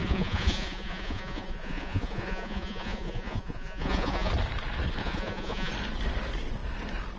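Wind rushing over the camera microphone while a mountain bike's tyres roll over a gravel and rocky trail, the bike rattling on the rough ground. The noise eases briefly a little before halfway, then picks up again.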